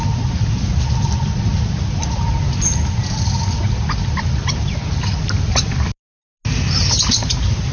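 Baby macaque giving a short burst of high-pitched squeals near the end, the loudest sound, over a steady low rumble.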